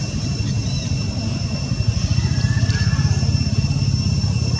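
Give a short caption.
Steady low engine rumble with a rapid pulse, under thin steady high-pitched tones.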